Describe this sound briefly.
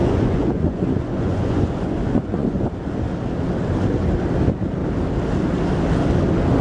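Wind rushing over the microphone and water washing past, aboard a moving boat, with a steady low engine hum underneath.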